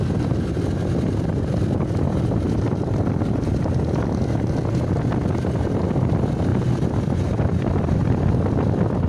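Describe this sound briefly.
Motorcycle engine running steadily while riding at road speed, mixed with wind rushing over the microphone.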